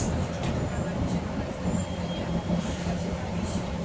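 Interior sound of a Volvo 7000A city bus: its Volvo D7C275 six-cylinder diesel and ZF 5HP592 automatic gearbox running with a steady low drone and a held tone. A brief high hiss comes just after the start.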